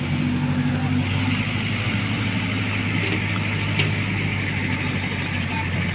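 An engine running steadily at constant speed: a low, even drone with no change in pitch.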